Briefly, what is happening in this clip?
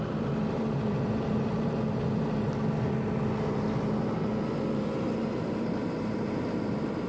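John Deere 75D excavator's diesel engine running steadily at an even pitch.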